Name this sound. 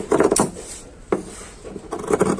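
scissors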